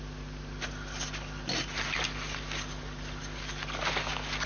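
Small clicks, taps and scuffs from fingers handling thin wire leads against the contacts of a small electroluminescent backlight. There are several short taps, the loudest about one and a half seconds in and a cluster near the end, over a faint steady low hum.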